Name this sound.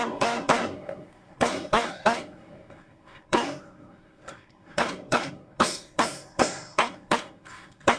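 gunshot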